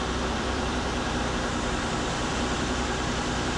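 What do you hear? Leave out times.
MSRTC bus underway, heard from the driver's cabin: a steady engine drone with road and rattle noise, and the engine note shifting a few times.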